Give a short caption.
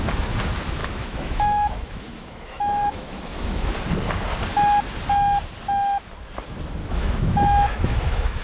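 Wind buffeting the microphone during a paraglider flight, a gusting rumble that rises and falls.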